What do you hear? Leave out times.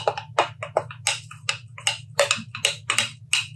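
A long stirrer clinking against the inside of a glass mug as instant coffee is stirred.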